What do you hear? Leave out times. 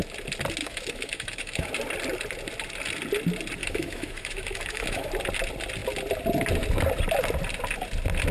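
Underwater sound picked up by the camera: a constant crackle of scattered sharp clicks over a hiss of moving water.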